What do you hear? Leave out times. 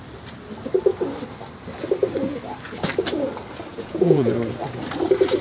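Domestic pigeons cooing in repeated rolling bursts, with a few sharp clicks.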